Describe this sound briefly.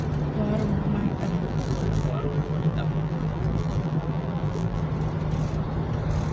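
Car cabin noise while driving on a wet road: steady tyre and engine noise.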